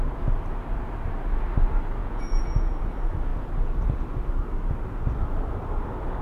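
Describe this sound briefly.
Steady outdoor background noise with no distinct events.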